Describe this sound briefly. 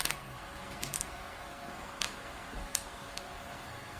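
Scattered light clicks and taps of small hard plastic game pieces being handled and fitted into place, about eight separate clicks over a quiet background.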